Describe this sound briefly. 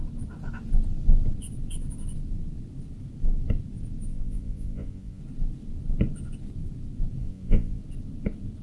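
A stylus tapping and scratching on the glass screen of a 12.9-inch iPad Pro during drawing: irregular light taps.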